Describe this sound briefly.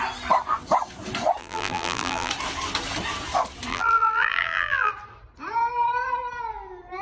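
Domestic cats in a standoff, yowling: three long, drawn-out yowls that rise and fall in pitch.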